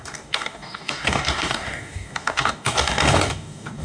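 Typing on a laptop keyboard: two quick runs of keystrokes, one in the first half and one, slightly louder, in the second.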